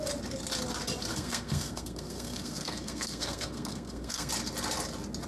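Dry papery onion skin being peeled off by hand: a run of irregular crisp rustles and crackles.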